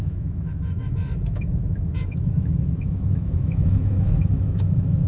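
Low, steady rumble of car and road noise while driving slowly through busy street traffic.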